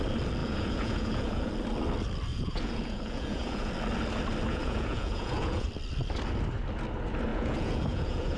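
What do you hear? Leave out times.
Wind buffeting the microphone of a bike-mounted or rider-worn camera as a mountain bike is ridden fast down a trail: a loud, steady rushing rumble.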